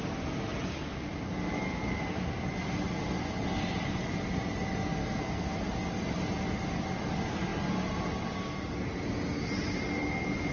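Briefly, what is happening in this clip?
LOCH TB 4-52-2000 CNC deep hole drilling machine running: a steady mechanical hum and whine from its drives and hydraulics, holding several steady tones.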